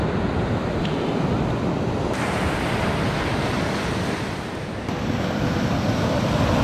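Sea surf washing ashore, with wind buffeting the microphone. It cuts off suddenly about six and a half seconds in, and a much quieter low hum follows.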